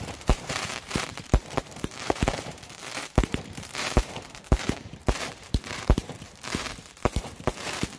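Consumer multi-shot fireworks cake firing: an irregular string of sharp bangs, about two or three a second, with crackling between them from the bursting stars.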